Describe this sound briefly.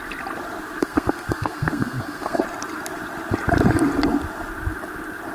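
Shallow seawater sloshing and gurgling, with a few sharp small splashes and clicks and several short surges.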